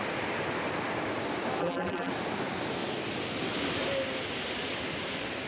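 Steady rushing noise of a large waterfall, Tinuy-an Falls, heard from close by, with faint voices under it.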